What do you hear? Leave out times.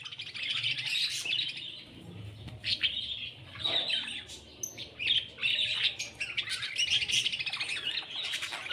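A flock of budgerigars chattering continuously, a dense mix of warbling chirps and harsher squawks.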